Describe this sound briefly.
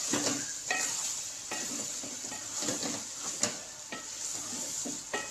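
A spatula stirs and scrapes chana dal and minced meat in a metal pot, the mixture sizzling as it is fried dry on high heat. Irregular scrapes and knocks of the spatula against the pot run over the sizzle.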